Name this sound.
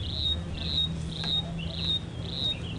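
insect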